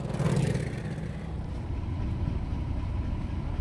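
Fishing boat engine running with a steady low rumble, with a brief loud rushing noise about half a second in.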